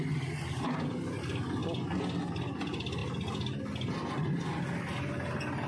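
Diesel engine of a John Deere tractor with a front loader, running steadily as the tractor drives forward over rough ground.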